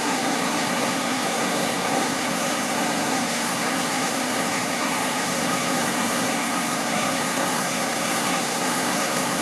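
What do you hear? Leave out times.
Hyundai HYW2500P petrol pressure washer's engine running steadily under load while spraying.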